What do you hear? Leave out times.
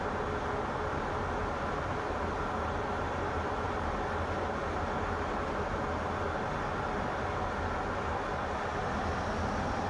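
Steady cockpit noise of a Boeing F/A-18E/F Super Hornet in flight: loud, even jet engine and airflow noise with several steady hums and whines running through it.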